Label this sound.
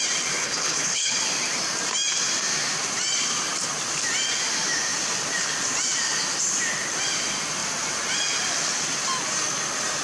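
animal call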